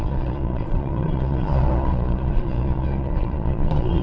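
Steady engine and road noise of a car driving, heard from inside the cabin by a dash cam.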